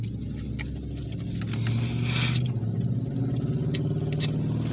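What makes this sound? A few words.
car engine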